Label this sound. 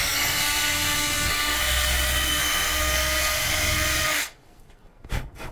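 drill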